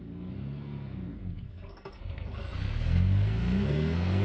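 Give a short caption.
Toyota Land Cruiser 80 series' 4.5-litre straight-six engine pulling through deep mud ruts.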